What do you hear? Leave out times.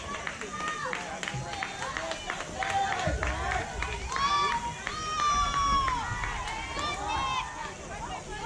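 Several young players' voices shouting and calling out across the field, overlapping, with high-pitched drawn-out calls.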